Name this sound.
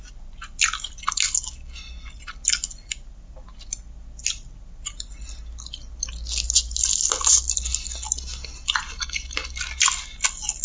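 chewing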